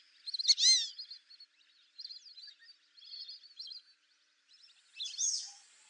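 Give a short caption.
A flock of lesser whistling ducks calls in a dense chorus of high, thin whistles.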